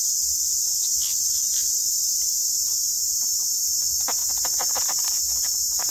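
Steady high-pitched chorus of insects in tropical forest, with a cluster of small clicks about two thirds of the way through as a freshly caught fish is handled and unhooked.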